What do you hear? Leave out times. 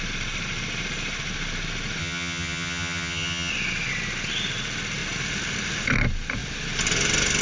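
Kart engines running at low speed, heard from the driver's seat, with a few sharp knocks.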